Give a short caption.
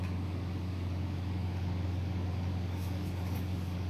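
Steady low mechanical hum.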